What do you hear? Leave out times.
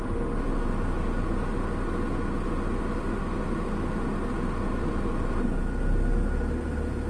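Steady hum of a vehicle's idling engine heard from inside its cabin.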